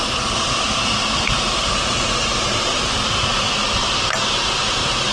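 Steady rush of air from the heaters and fans of a bed bug heat treatment blowing hot air into the room, with two short clicks, one about a second in and one about four seconds in.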